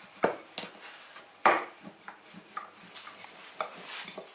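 Wooden rolling pin working thin egg-noodle dough on a floured wooden board: low rubbing and rolling, with a few sharp wooden knocks, the loudest near the middle and at the very end.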